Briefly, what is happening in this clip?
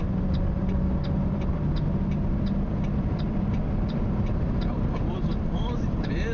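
Steady in-cab drone of a Mercedes-Benz Atego 3030 truck driving at highway speed on a wet road, engine and tyre noise running together without a break.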